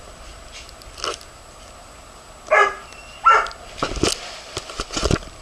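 A dog gives two short barks in quick succession, then a few sharp knocks follow.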